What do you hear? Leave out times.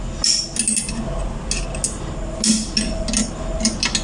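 Metal spanner clicking and clinking against the hub screw of a treadle sewing machine's flywheel in irregular sharp ticks as the screw is worked loose to take out the worn bearing.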